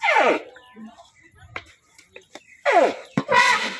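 Animal cries: two loud calls that fall steeply in pitch, each about half a second long, one near the start and one about three seconds in, the second followed at once by a shorter cry.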